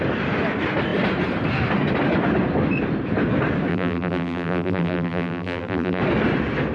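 Freight train rolling past at close range, a steady loud rumble with the wheels clattering over the rails.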